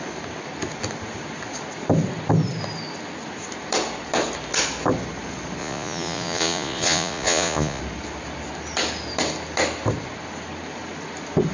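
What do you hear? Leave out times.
Deck of tarot cards being shuffled by hand.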